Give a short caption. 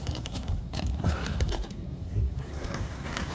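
Plastic wrapper of an instant ramen bag crinkling and tearing as it is pulled open by hand, a run of short crackles and rustles.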